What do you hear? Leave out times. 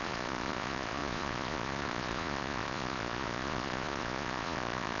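Shallow trout-stream riffle rushing steadily over rocks.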